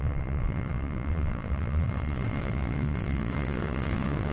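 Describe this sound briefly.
Airbus A330-200 twin-engine jet on its takeoff roll at takeoff thrust: a deep rumble under a steady high fan whine.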